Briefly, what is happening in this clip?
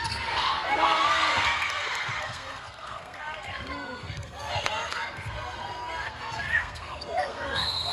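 Basketball game play on an indoor court: the ball bouncing on the floor amid players' and spectators' shouts and calls.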